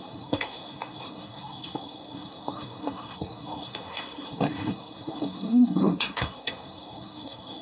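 A metal spoon clinking and scraping against a ceramic bowl while champorado is eaten: scattered light clicks, coming thicker about four to six seconds in.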